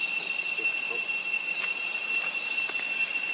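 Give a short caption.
Steady, high-pitched insect drone holding one unbroken tone, with a few faint short rising chirps over it.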